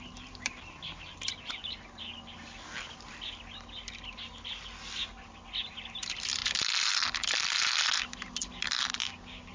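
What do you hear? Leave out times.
Close hand-handling noises of mussel shells and loose pearl beads being scooped and moved: short crunching and clattering bursts.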